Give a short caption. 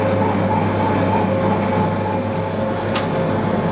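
Electric pasta extruder running steadily as it presses dough through a bronze die.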